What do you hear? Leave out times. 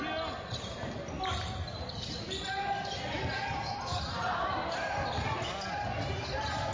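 A basketball bouncing on a hardwood gym floor during play, mixed with indistinct shouting and chatter from players and spectators, echoing in a large gym.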